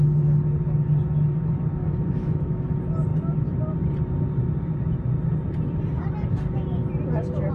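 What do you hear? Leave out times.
Steady low cabin drone inside an Airbus A320 on the ground, a deep hum with a couple of steady higher tones over it.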